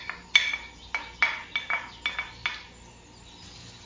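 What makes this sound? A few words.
frying onions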